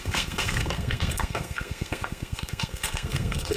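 Foil paydirt pouch crinkling and crackling in the hands as it is picked at to open it: a dense, irregular run of small crisp clicks.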